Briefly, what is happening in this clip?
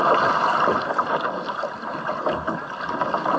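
Water splashing and washing against a polo kayak's hull and paddle, picked up by an action camera on the bow.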